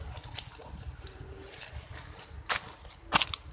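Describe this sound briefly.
Crickets chirping at dusk.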